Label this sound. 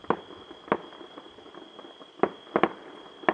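fireworks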